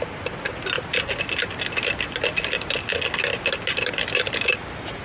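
Ice cubes rattling in a lidded plastic tumbler of iced coffee as it is shaken. A quick run of clicks starts about a second in and stops shortly before the end, with one last knock after it.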